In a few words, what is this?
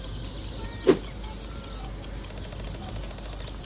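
birds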